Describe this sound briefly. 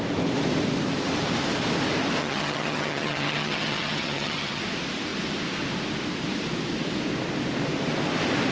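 Heavy surf breaking and washing up a sandy beach in a gale, with strong wind buffeting the microphone.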